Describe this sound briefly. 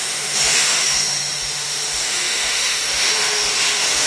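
Quadcopter's brushless motors and propellers whirring as it takes off and flies, the pitch shifting with throttle.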